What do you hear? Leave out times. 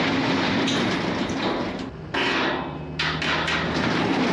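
Excavator's diesel engine running under load as the bucket shoves culvert pipes along a wooden trailer deck.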